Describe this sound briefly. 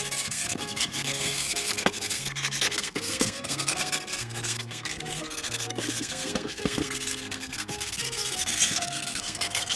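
Ohuhu marker tip rubbing back and forth across coloring-book paper in quick, repeated scratchy strokes as it fills in a large area.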